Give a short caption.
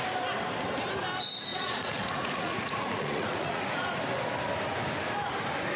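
A basketball bouncing on a hardwood gym court during play, among the shouting voices of players and spectators in the gym.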